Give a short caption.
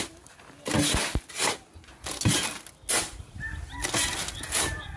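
Gravel being shovelled into a plastic wheelbarrow.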